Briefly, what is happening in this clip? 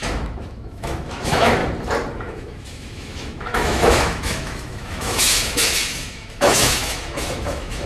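Wooden shuttering boards being knocked loose from under a cast concrete slab with a long pole, falling and clattering on the concrete floor in a series of crashes.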